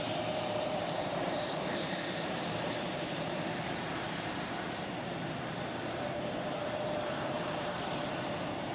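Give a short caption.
Airbus A320-211 airliner's CFM56-5A turbofan engines on approach and landing.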